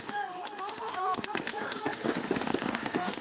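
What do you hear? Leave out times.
Several paintball markers firing rapid streams of shots, a dense, continuous crackle.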